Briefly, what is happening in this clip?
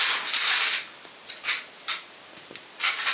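Glass marbles rolling and clattering along the wire tracks and switches of a mechanical marble binary adder.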